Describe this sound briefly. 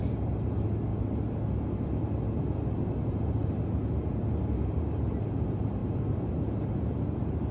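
Steady cabin roar of a CRJ-700 regional jet in the climb after takeoff: its two rear-mounted GE CF34 turbofans and the rush of air past the fuselage, heard inside the passenger cabin as an even, unbroken drone with a low hum.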